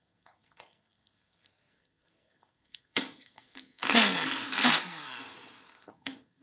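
Handheld immersion blender run in a pot of red lentil soup to purée it: a short loud whir starting about three and a half seconds in that drops in pitch and fades out over about two seconds, with a click just before it starts and another near the end.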